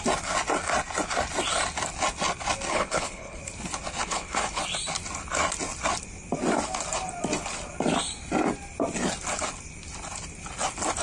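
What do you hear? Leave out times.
Knife cutting garlic and other spices into small pieces on a cutting board: a run of irregular sharp taps and knocks, with short pauses between bursts.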